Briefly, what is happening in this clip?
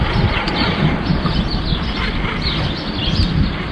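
Outdoor riverside ambience: a steady rushing haze with irregular low bumps, and birds chirping faintly.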